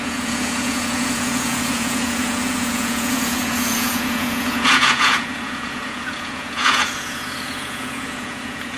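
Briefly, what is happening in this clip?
Automatic wood-turning lathe running with a steady hum as it turns wooden knob blanks.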